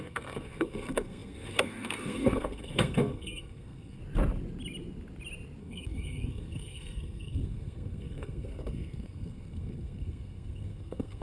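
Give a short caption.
Knocks and clatter of gear being handled aboard a bass boat on its trailer, with short chirps of birds.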